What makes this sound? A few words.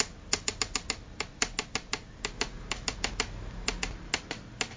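clicks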